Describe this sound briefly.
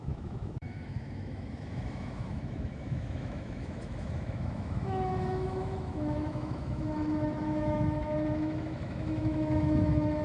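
Roadside traffic noise from passing vehicles.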